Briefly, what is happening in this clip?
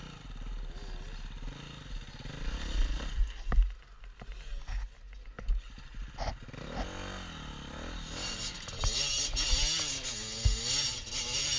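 Two-stroke 50cc engine of a Beta RR 50 Factory enduro bike, heard from the rider's helmet camera, revving up and down as it is ridden over a dirt track, with wind buffeting the microphone.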